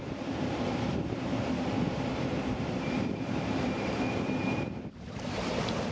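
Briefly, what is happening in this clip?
Wind rushing over the microphone and waves splashing, over a steady low engine hum.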